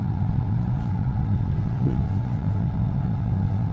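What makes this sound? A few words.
startup chime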